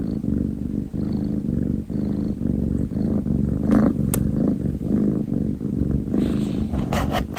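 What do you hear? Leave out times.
A cat purring steadily and close up while dozing contentedly, held against the chest inside a fleece jacket, with a few faint rustles and clicks.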